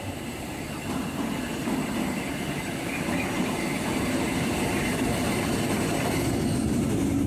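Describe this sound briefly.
Hamburg S-Bahn electric train running along the platform, its wheels clattering over the rail joints.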